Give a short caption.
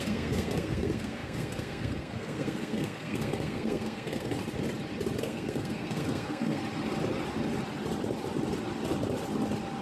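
Ride-on miniature railway train running along its track, heard from a passenger car: a steady rumble of wheels on rail with frequent small clicks, and a faint steady whine through much of it.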